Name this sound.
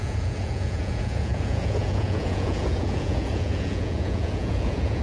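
freight train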